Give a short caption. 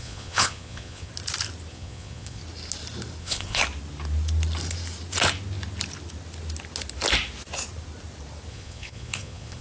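Clear slime being worked by hand, squeezed, folded and stretched as soft clay is mixed into it, giving sticky pops and crackles.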